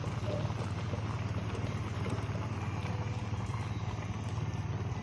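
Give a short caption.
Fish-and-ginger broth simmering in a pan under a layer of bok choy: a steady, dense bubbling.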